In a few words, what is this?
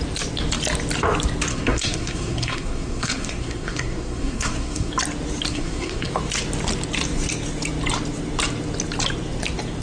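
spray bottle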